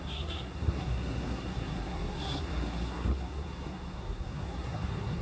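Steady rumble of busy highway traffic, many cars and trucks passing. Short high-pitched beeps cut through twice, about a third of a second in and about two and a half seconds in.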